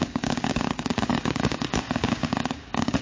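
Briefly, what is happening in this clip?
Fireworks display: a dense, continuous barrage of bangs and crackling, many shells bursting in quick succession without a break.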